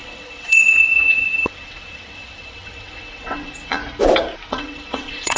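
A bright single-tone ding about half a second in that stops abruptly, then a wooden spatula clattering against a stainless steel wok as frying garlic and onion are stirred, followed by a few quick light clicks near the end.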